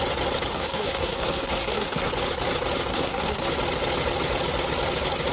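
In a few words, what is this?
aircraft engine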